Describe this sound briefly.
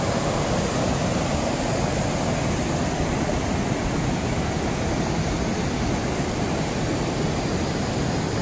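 Rain-swollen floodwater rushing steadily down a mountain torrent.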